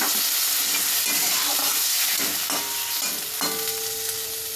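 Water just poured into hot oil sizzling around potatoes and chillies in a metal kadai, the hiss slowly dying down. Several sharp knocks of a utensil against the pan cut through it, the later ones leaving a brief ringing note.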